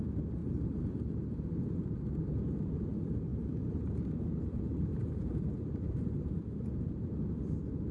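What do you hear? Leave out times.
Steady low rumble of an Airbus A320-214's CFM56-5B turbofan engines and airflow, heard inside the passenger cabin during the climb-out.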